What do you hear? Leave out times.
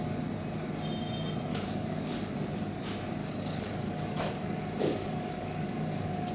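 Steady low hum with a faint held tone, broken by scattered light clicks and a few brief high squeaks as a cake turntable is turned by hand.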